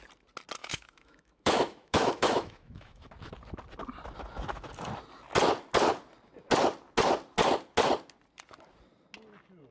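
Sig Sauer P320 X-Five pistol fired rapidly during a timed IDPA stage. There are about three or four shots a couple of seconds in, a pause of about three seconds, then about six more shots in quick pairs.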